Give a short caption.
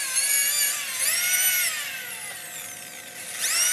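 A few faint clicks and knocks of handling.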